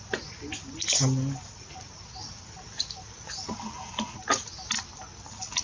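Scattered light crackles and ticks of dry leaves as monkeys shift about on the leaf-littered ground, with a man's brief word about half a second in.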